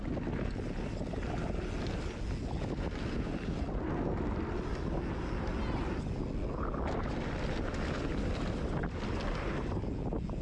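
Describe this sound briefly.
Wind rushing over the microphone of a handlebar-mounted camera on a mountain bike riding downhill, with tyres rolling on loose dirt and gravel and scattered clicks and rattles from the bike over bumps.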